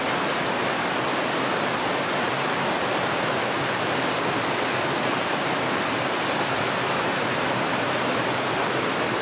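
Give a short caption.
Forest stream rushing over rock ledges and small cascades, a steady full rush of water.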